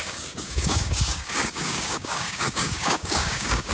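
Boots crunching and sinking into deep snow in a run of irregular, heavy steps, with low thuds among them about a second in.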